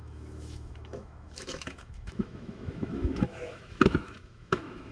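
Pro scooter clattering on concrete: a run of sharp knocks and thumps, the loudest about four seconds in, over a low steady rumble.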